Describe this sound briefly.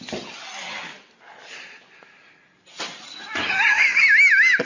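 A cat hissing.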